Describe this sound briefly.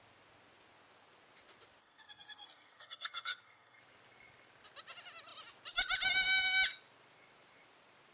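Young goat kid bleating: a series of high, quavering bleats, softer ones first.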